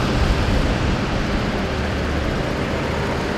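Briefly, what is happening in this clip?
A column of diesel farm tractors driving past, their engines running steadily.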